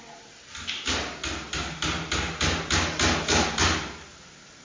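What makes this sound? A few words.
knocking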